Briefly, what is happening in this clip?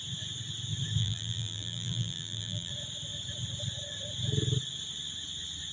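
Insect chorus.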